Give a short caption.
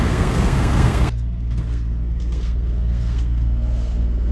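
Heavy truck's diesel engine running in heavy rain.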